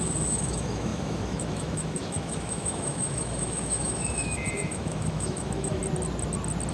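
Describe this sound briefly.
High-pitched insect trill, steady at times and pulsing at others, over a low background rumble, with a few faint chirps.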